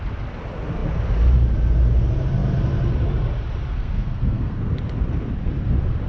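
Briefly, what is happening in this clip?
Wind buffeting the microphone of a handlebar camera on a moving bicycle: a steady low rumble, with city traffic running alongside.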